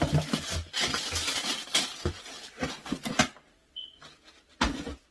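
Cardboard shoebox and its paper being handled: dense rustling with small knocks for about three and a half seconds, then a single thump about four and a half seconds in as a box is set down.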